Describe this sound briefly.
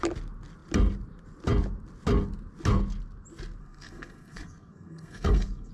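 Pileated woodpecker pecking at a wooden platform feeder close to the microphone.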